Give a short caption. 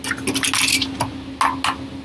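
Handling noise from a dressing on a hen's injured leg.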